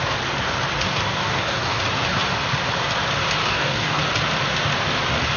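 OO gauge model train running on the layout: a steady whirr from the diesel locomotive's motor and wheels rolling on the track, with faint clicking.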